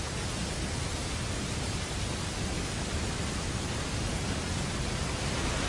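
Steady rushing noise with a deep rumble underneath and no distinct tones, slowly growing louder.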